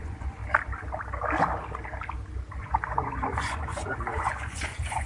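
Small wooden boat being poled through shallow wetland water: quiet, irregular splashes, drips and knocks against the hull.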